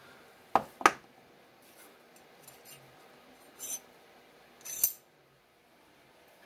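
Metal parts being handled and set down on a wooden workbench: two sharp clinks about a second in, a softer knock near four seconds, and another clink about five seconds in.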